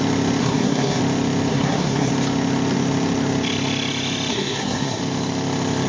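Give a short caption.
Automatic wood-ball lathe running, its cutter turning a spinning wooden blank into a ball: a steady motor hum under a loud, hissing cutting noise.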